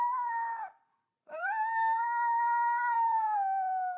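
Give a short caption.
Chihuahua howling.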